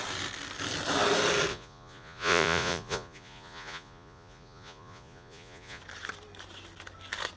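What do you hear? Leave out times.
Masking tape being peeled off a car's painted front wing in several long rips, with rustling and scraping of the tape between them.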